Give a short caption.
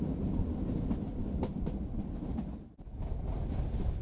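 Metre-gauge passenger train running, heard from inside a coach: a steady rumble with wheels clattering over the rail joints.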